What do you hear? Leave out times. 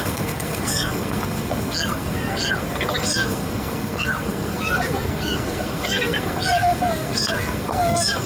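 A cat stuck under a footbridge mewing over and over in distress.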